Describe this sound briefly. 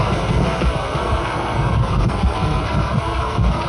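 Engine of a Jeep Grand Cherokee running at low speed as it pulls away towing a trailer-mounted aerial work platform. A steady low hum.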